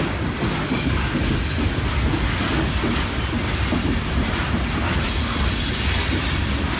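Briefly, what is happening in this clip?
Loaded coal hopper cars rolling through a curve, their steel wheels squealing against the rails over a steady low rumble.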